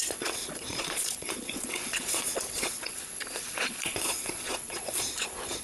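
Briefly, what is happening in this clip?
Close-miked chewing of a mouthful of crispy fried battered chicken, with a few sharp crunches.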